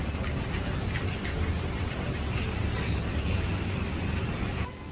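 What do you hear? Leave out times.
Heavy rain falling onto a waterlogged street and pavement: a dense, steady hiss full of fine drop patters.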